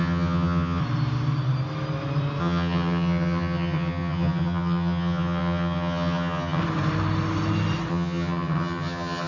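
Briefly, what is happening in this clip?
Fun Cup race cars' engines running on the circuit, several at once, their pitch rising and falling as they go through the corner.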